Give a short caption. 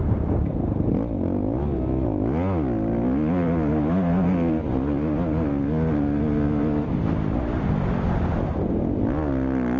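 Motocross bike engine heard from an on-bike camera, revving up and dropping back again and again as the rider accelerates, shifts and rolls off over the dirt track.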